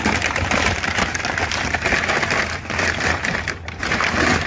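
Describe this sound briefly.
Crumpled brown kraft packing paper crackling and rustling as it is pulled from a box and unwrapped by hand.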